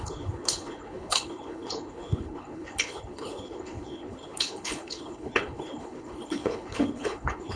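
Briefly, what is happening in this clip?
Close eating sounds: fingers mixing rice and curry on a steel plate, with chewing and wet mouth smacks as irregular soft clicks.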